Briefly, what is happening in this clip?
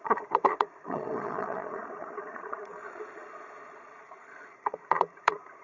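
Scuba diver breathing through a regulator underwater: a thin hiss on each inhale.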